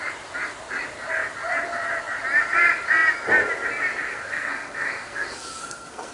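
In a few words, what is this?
bird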